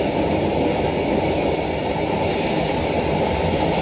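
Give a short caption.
Hornby Dublo OO-gauge model trains running on the layout track, a steady hum and rattle of electric motors and wheels on rail.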